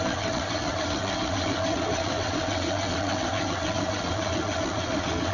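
Electric ice shaver running with a steady hum as its blade shaves a block of ice into fine snow.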